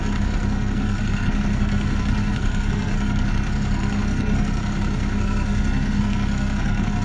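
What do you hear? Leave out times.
Pickup-based service truck's engine idling with a steady, even hum.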